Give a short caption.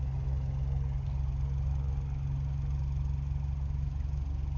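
An engine idling steadily, a low even hum with no change in speed.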